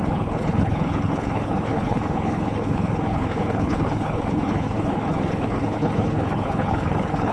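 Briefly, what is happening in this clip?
Harbor Freight Predator 3500 inverter generator running steadily in eco mode with no load: an even, quiet engine hum.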